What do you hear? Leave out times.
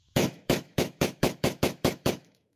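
Grand Power X-Calibur 9 mm pistol being fired.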